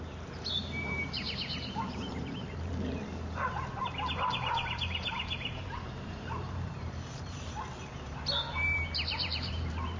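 A songbird singing short, rapid trills about four times, each lasting under a second and a half, over a steady low wind rumble on the microphone.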